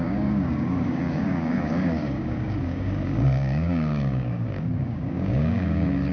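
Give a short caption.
Off-road enduro motorcycle engines revving hard, pitch climbing and falling again and again through gear changes.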